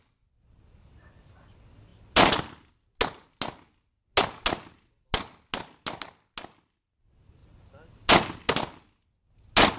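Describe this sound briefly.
Gunfire from several shooters firing at will on a range line: an irregular string of single shots, often two in quick succession, each with a short ringing tail.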